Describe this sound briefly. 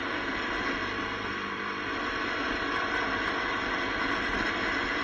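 Motorcycle cruising at steady highway speed, heard from a camera mounted on the bike.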